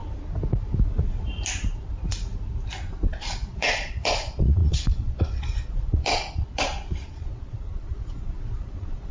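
Spatula scraping thick cake batter out of a glass mixing bowl, with irregular sharp clicks and taps where the spatula and bowl knock against glass and short scrapes in between. It is busiest in the first two thirds and sparser near the end.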